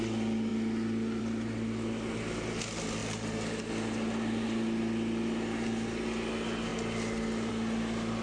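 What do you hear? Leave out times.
Black & Decker 42 cm 1800 W corded electric rotary lawnmower running steadily while cutting grass, a constant motor hum.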